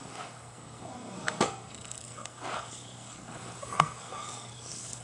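Domestic ginger tabby cat purring softly, with a couple of sharp clicks: one about one and a half seconds in and one about four seconds in.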